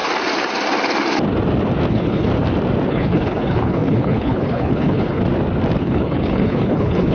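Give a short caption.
AgustaWestland AW101 helicopter flying overhead.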